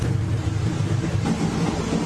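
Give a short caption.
Chef's knife chopping fermented black beans and garlic on a wooden cutting board.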